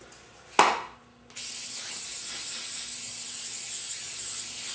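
Aerosol can of spray adhesive hissing in one long steady blast as it coats a paper template, starting about one and a half seconds in. A single sharp tap comes shortly before it.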